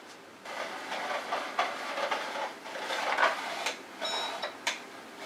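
Handling of loose metal hardware in a plastic tool case: irregular rustling and knocking, with one short metallic clink about four seconds in.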